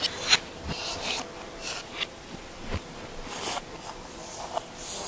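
Scattered light knocks, clicks and rustles of a toddler moving about and handling toys, played backwards, with a brief child's vocal sound near the end.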